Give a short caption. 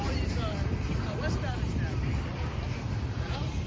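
Norfolk Southern double-stack intermodal freight train rolling past close by: a loud, steady rumble of steel wheels on rail as the container well cars go by.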